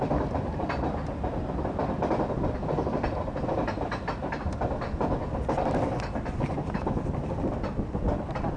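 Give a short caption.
Steel mine-train roller coaster climbing its chain lift hill, heard from the front car.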